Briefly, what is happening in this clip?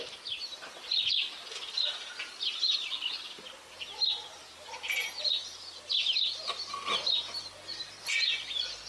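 Birds chirping over and over in the background, with scattered knocks and clicks of wooden boards being handled and screwed together.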